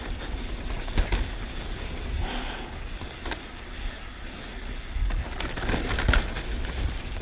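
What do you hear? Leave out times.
Specialized S-Works Demo 8 downhill mountain bike ridden fast down a dirt flow trail, heard from a GoPro on the rider: heavy wind rumble on the microphone over tyre noise, with the chain and frame rattling and sharp knocks from bumps and landings.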